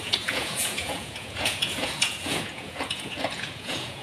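Chopsticks clicking and tapping against porcelain bowls, several light, irregular clicks a second, with eating noises.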